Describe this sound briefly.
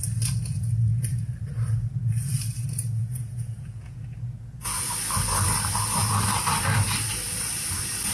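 Knife slicing bell peppers on a wooden cutting board: scattered sharp knocks as the blade hits the board.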